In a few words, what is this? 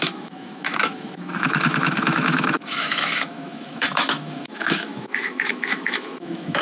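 grater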